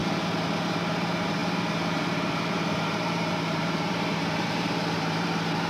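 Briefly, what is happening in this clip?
Allis-Chalmers 8070 tractor's six-cylinder diesel engine running steadily under load while pulling a disc harrow through the millet, heard from inside the cab with a constant low drone.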